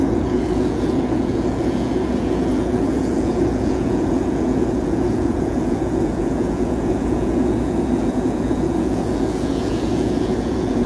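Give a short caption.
A steady, even low hum that does not change, with a faint tick now and then.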